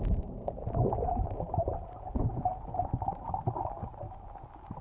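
Muffled underwater rushing and gurgling of water past a submerged camera as a freediver descends onto a reef, with many small pops and clicks.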